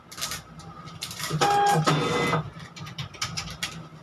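A small motorised machine whirrs briefly in two short runs about one and a half seconds in, each run holding a steady hum at a different pitch. Faint light clicks and ticks are heard around it.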